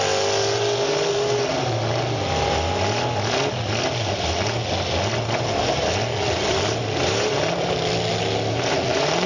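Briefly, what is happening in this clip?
Demolition derby car's engine running loud through short open exhaust stacks that come straight up through the hood, revving up and down again and again. Other derby cars' engines rev around it.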